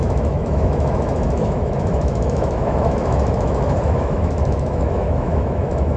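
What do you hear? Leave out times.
Cabin running noise aboard a Class 365 Networker Express electric multiple unit: a steady rumble of wheels on rail with a few faint clicks.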